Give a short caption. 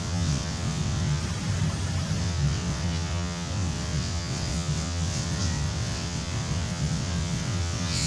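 Steady low rumble throughout.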